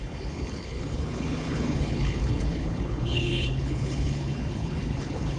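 Steady roadside traffic noise, with a vehicle engine running through the middle and a brief high chirp about three and a half seconds in.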